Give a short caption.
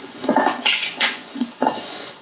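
A glass liqueur bottle being uncapped and handled on a stone countertop.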